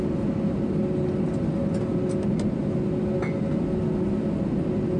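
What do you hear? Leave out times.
Steady cabin noise of a Lufthansa Airbus A320 taxiing on its engines: a low rumble with two steady humming tones.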